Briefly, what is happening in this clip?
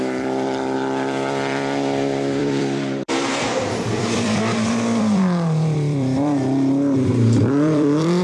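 Rally cars run one after another through a tight bend, their engines revving hard: the engine note steps between gears, dips under braking and climbs again as each car accelerates away. The sound breaks off with sudden cuts several times as one car gives way to the next.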